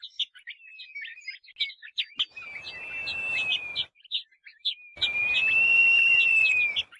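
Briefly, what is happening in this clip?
Crested partridge (roul-roul) calling.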